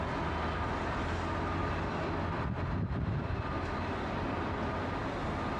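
A steady engine drone with a faint high whine, which cuts off suddenly near the end, where gusty wind on the microphone takes over.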